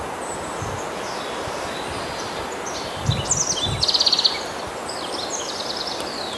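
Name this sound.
songbird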